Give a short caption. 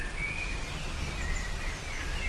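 Light rain falling steadily.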